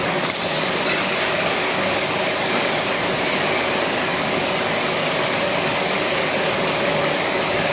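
Steady mechanical hum and whir of machinery running, with a faint held tone over an even rushing noise.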